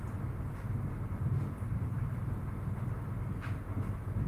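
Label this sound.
keyboard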